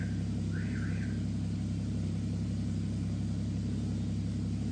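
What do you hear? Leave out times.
2015 Porsche Cayman's flat-six running through a true dual catback exhaust.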